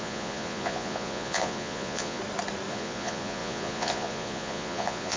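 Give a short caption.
Steel lock pick and tension wrench working the pins of a brass Baldwin pin-tumbler lock cylinder: light, sharp clicks, scattered irregularly, about ten in all.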